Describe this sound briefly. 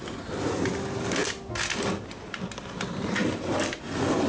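Silicone spatula spreading thick brownie batter over baking paper in a metal pan: irregular soft scrapes and sticky squishes, with rustles of the paper.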